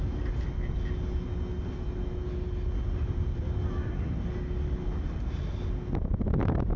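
Airport background noise: a loud, steady low rumble with a faint steady hum. The hum stops about six seconds in, and wind buffets the microphone near the end.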